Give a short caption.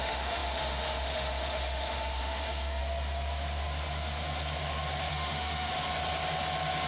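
Diesel-electric freight locomotives led by an EMD SD60 working at low speed.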